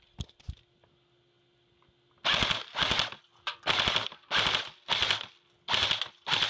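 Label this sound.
airsoft gun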